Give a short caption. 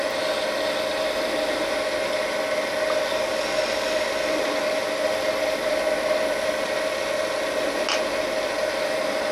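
Small woodturning lathe running quietly with a steady hum, with a faint hiss of a turning tool cutting a spinning pencil lead.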